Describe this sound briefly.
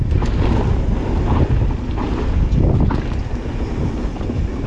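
Mountain bike running fast down a rough downhill trail: constant rattling and knocking of the bike over bumps and roots, with wind blowing on the microphone and a few brief high squeaks.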